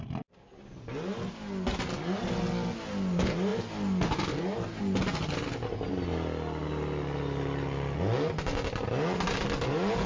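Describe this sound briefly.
Lancia Delta Integrale rally cars' turbocharged engines.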